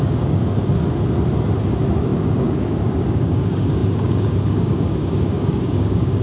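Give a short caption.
Airliner cabin noise: a steady low rumble of engines and airflow heard from inside the cabin, with faint steady tones above it and no change in level.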